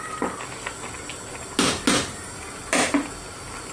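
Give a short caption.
Wooden spoon knocked against the rim of a stainless steel cooking pot.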